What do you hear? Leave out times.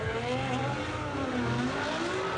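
Pro drift cars, among them a V8 Ford Mustang RTR, running a tandem drift with their engines revving up and down over and over as they slide, over a haze of spinning-tyre noise.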